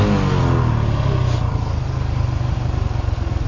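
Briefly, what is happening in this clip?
Single-cylinder engine of a TVS Apache motorcycle running at low speed.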